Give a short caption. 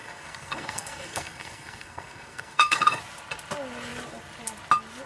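A wooden stirring stick scraping and knocking against a metal cooking pot as rice is stirred. A dozen or so irregular knocks, some with a short metallic ring, are scattered through it.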